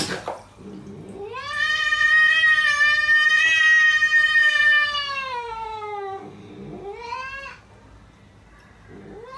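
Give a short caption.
A cat yowling in long, drawn-out calls.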